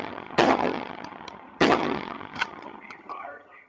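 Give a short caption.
Rifle fire from a firing line.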